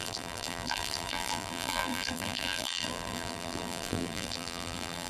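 Metal dishes and utensils clinking and knocking as a steel plate of ingredients is handled, some strikes ringing briefly, the loudest knock about three seconds in; after that only a quiet steady hiss.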